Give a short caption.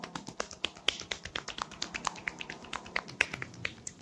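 Hands working briskly over a person's bare arm in a massage.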